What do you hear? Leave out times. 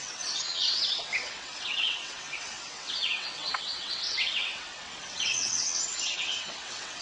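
Songbirds chirping without a break.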